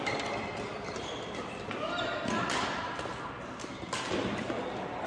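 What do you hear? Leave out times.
Badminton rackets striking a shuttlecock during a doubles rally.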